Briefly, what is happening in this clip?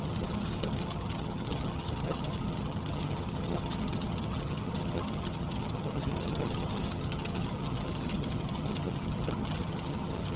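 Steady road noise heard inside a car's cabin as it drives on a wet highway: tyres hissing on the wet pavement under a low drone, with rain spattering on the windshield in small scattered ticks.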